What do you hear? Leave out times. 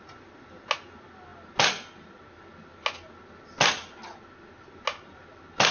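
Umarex Beretta PMX gas blowback airsoft submachine gun (made by KWA) firing single shots on green gas.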